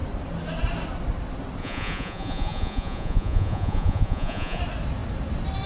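Sheep bleating several times, about four short calls over a few seconds, with a brief hiss just after one and a half seconds in.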